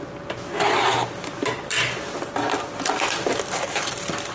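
Scissors cutting the seal of a cardboard trading-card box, then the box handled and turned over: a series of short scraping rasps and light clicks.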